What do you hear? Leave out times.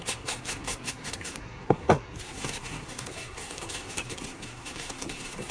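Fried crinkle-cut potato chips being tossed in a glass bowl with spices.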